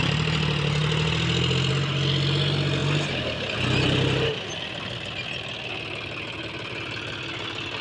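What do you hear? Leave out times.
John Deere 5105 tractor's three-cylinder diesel engine working as it pulls a trailer up a dirt ramp.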